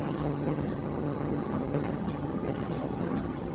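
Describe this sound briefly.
Shinano Railway SR1 series electric train running on the line, heard from inside the carriage: a steady rumble of wheels on rail with occasional clicks over rail joints.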